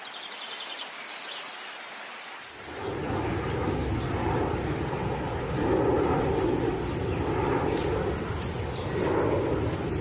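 Bird chirps over faint noise, then about three seconds in a louder, steady low rumbling noise comes in, with further chirps above it.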